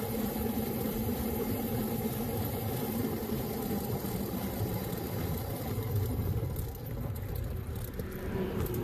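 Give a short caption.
Electric hub motor of a custom 1800 W, 52 V mini scrambler whining under way, over a steady rush of wind and road noise.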